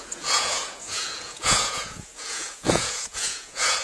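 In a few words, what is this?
breathing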